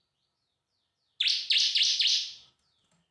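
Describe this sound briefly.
Bar-winged prinia (ciblek) singing.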